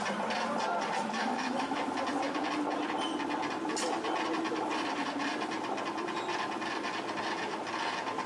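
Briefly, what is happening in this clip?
Whirring of a tower-jump cable descent rig, its pitch rising and falling over and over as the rider's speed changes, with wind rushing past the microphone and scattered clicks from the mechanism.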